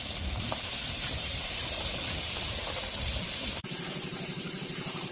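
Wheel loader running as its bucket dumps gravel onto a flatbed trailer, the engine rumbling under a rushing pour of stones. About three and a half seconds in it cuts to a CNC plasma cutter slicing steel plate, a steady hum.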